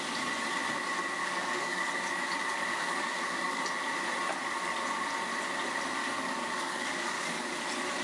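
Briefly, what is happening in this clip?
Mantis shrimp deep-frying in a wok of hot oil: steady sizzling and bubbling over the roar of a gas burner, with a few sharp metal clinks of the ladle and spatula against the wok.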